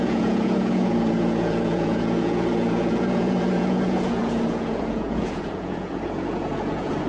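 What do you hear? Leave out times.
Dennis Dart SLF bus's diesel engine pulling hard under acceleration, with the loud blare of a blown exhaust.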